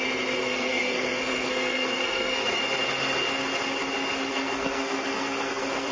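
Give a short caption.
Short Tucano's turboprop engine and propeller running at steady power, heard from inside the aircraft as a constant low hum with a high whine over it.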